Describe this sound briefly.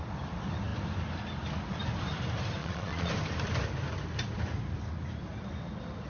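Traffic passing on a busy main road.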